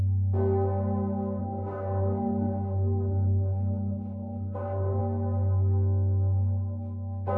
Anhée, Belgique - Maredsous big bell
The Maredsous abbey big bell, recorded inside the tower, on the Assumption of Mary day. The bells weight 8 tons and it's exceptionally ringed on this day. It was a loud beautiful sound.
A very big thanks to the broether Eric de Borchgrave, who welcomed us.
Anhée, Belgium